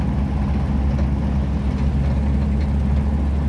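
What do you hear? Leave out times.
Engine and road noise heard from inside a moving vehicle's cab.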